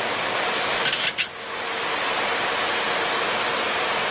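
Steady rushing air noise on the Boeing 737 flight deck on short final, with a faint steady hum under it. A couple of short clicks come about a second in, followed by a brief drop in the noise.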